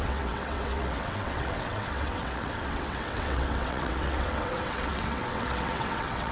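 Steady scratchy rubbing of a white nail-buffer block worked back and forth over the black plastic grip of a G1 Megatron toy, smoothing scratches out of its surface.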